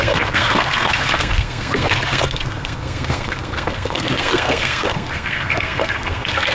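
A hooked striped bass splashing and thrashing in shallow water at a rocky edge as it is reeled in: irregular short splashes over a steady low rumble.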